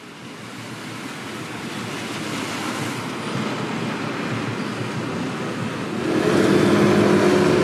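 Steady rain and traffic on a wet city street, fading in. About five and a half seconds in it swells louder as a vehicle passes over the wet road.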